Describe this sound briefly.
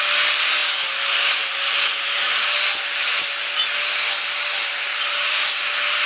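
Electric angle grinder spinning up and running at a steady whine, its abrasive disc grinding the burr off the chop-saw-cut end of square steel tubing, with repeated sharper scrapes as the disc bites the edge.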